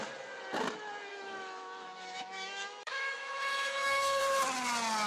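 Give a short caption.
2012 Formula 1 cars' 2.4-litre V8 engines screaming at high revs as they run through the corners. The pitch swoops down and climbs again with gear changes.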